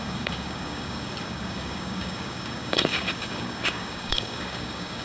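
An Australian terrier starts a 'talking' vocalization near the end: a pitched whine-like sound whose pitch bends and falls. Before it, a few separate sharp clicks sound over low room noise.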